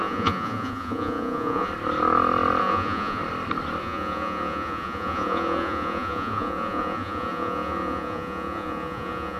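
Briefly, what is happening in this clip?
Honda CRF250L dirt bike's single-cylinder four-stroke engine running while riding over rock and trail, its pitch rising and falling with the throttle.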